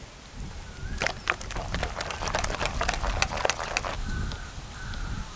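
A hand beating thick gram-flour (besan) batter in a steel bowl: quick wet slaps and squelches, thickest between about one and a half and four and a half seconds in.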